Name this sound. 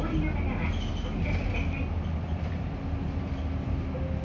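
bus engine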